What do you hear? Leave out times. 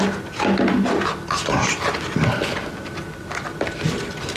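Hands prying open the fastening of a Patagonia Level 9 third-generation knee pad to separate its hard plastic outer shell from the padded insert. The sound is irregular scraping, rubbing and clicking of plastic on plastic and fabric.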